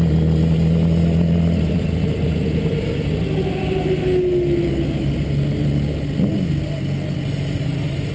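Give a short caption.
BMW S 1000 RR's inline-four engine heard from onboard.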